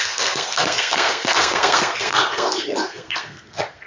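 Congregation applauding: a dense patter of hand claps that thins out and stops just before the end.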